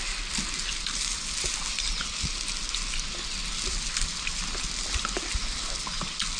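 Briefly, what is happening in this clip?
Food sizzling in hot oil in a cooking pot, a steady hiss with scattered crackles and a few louder pops.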